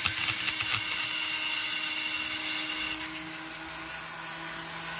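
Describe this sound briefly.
High-speed rotary tool with a small burr grinding the port of a Homelite Super XL-130 chainsaw's cylinder: a steady high whine that stops briefly a few times and starts again.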